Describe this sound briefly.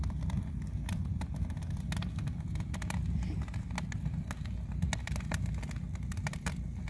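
Wood fire crackling and popping in a steel campfire ring: irregular sharp snaps over a steady low rumble.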